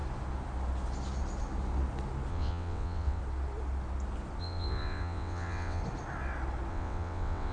Hayange, France - Old dog and the old mine
Near to the Gargan mine in Hayange, an old but still nasty dog is barking. Lorraine area is so welcoming everytime we go here ! At the end of the recording, a goshawk is hunting crows.